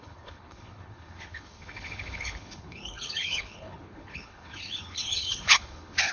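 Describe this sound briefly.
Rainbow lorikeets chattering in short, repeated chirps and squeaky calls.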